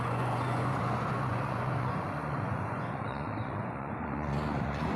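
Street traffic: a steady low engine hum from motor vehicles over road noise, a little stronger in the first half.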